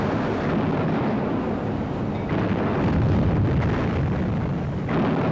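Heavy naval gunfire: three loud blasts about two and a half seconds apart, each trailing off into a long rumble.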